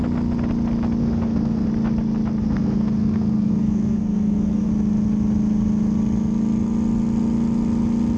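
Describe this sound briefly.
Twin-turbo V8 race boat engine of over 1600 horsepower running hard and steady close to the onboard microphone, with a heavy rush of wind and water.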